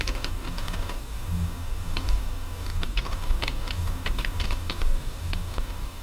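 Computer keyboard being typed on: quick, irregular keystroke clicks in short bursts, entering a web address.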